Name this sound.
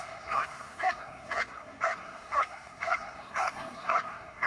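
dog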